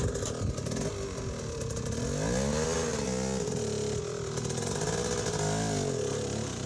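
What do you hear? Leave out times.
Dirt bike engine revving up and down again and again as the rider feathers clutch and throttle up a steep rock garden, fading as the bike climbs away.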